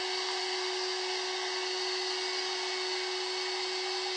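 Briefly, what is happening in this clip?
Corded electric stick vacuum running steadily: an even motor hum with a whine that holds one pitch.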